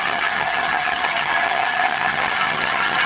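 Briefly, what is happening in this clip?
Tyres humming on asphalt.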